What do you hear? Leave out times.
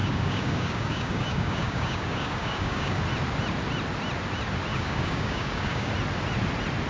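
Ocean surf making a steady rushing noise.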